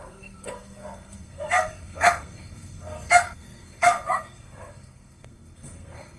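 A dog barking: about five short, sharp barks in quick pairs and singles, the loudest near the middle.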